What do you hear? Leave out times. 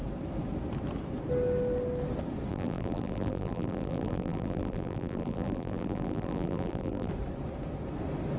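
Airbus A320 jet engines at takeoff thrust heard from inside the cabin: a steady rumble and rush through the takeoff run and climb-out.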